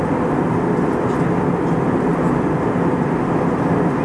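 Steady cabin noise of an Airbus A320 airliner in flight: the even rush of airflow over the fuselage with the drone of its engines underneath.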